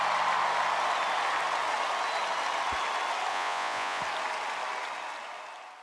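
Audience applauding, a dense steady clapping that fades out near the end.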